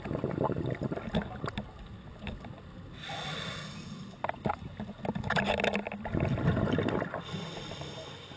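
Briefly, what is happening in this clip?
Underwater sound of scuba divers.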